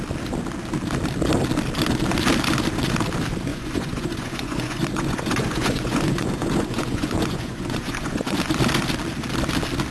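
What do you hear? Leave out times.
Wind buffeting the microphone of a camera on a mountain bike ridden along a rocky singletrack, with a constant rattle and clatter of tyres on stones and the bike shaking over the rough ground.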